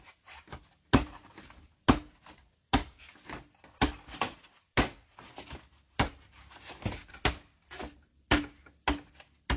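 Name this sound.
tool strikes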